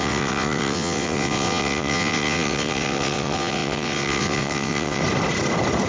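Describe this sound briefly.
Wind rushing over the microphone while riding a Honda Cub motorcycle on a wet road, with its small four-stroke single-cylinder engine running underneath.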